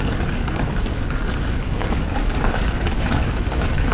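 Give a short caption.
Footsteps and faint scuffs on a paved street, irregular light ticks over a steady low rumble of street ambience.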